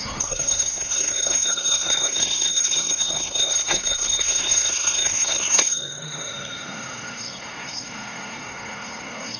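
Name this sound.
bell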